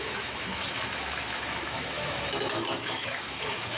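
Sausages frying in bubbling fat in an aluminium wok, a steady sizzle as the water added to cook them boils off and they begin to fry in their own rendered fat. About two and a half seconds in, a metal spatula clinks and scrapes against the pan several times.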